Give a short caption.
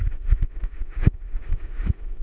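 Bumping and rubbing noise from a GoPro camera strapped to a moving dog's harness.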